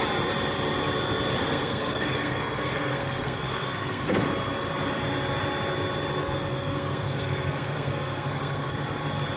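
Puffed-snack extruder line running: a steady mechanical drone with several constant whining tones, and a single sharp knock about four and a half seconds in.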